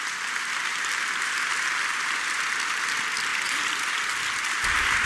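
Audience applauding steadily, a sustained even clapping that swells slightly near the end.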